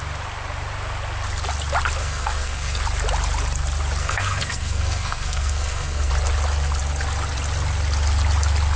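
Water of a shallow rocky stream flowing and trickling, with a few small splashes, over a steady low rumble.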